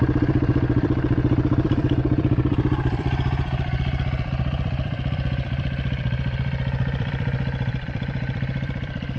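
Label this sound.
ATV engine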